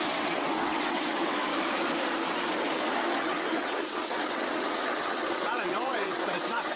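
Water jetting from the brass nozzle of an expandable Pocket Hose Top Brass into a plastic bucket, a steady rushing spray as the bucket fills with the faucet fully open.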